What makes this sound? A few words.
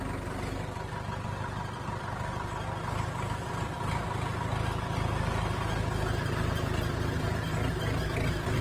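tractor engine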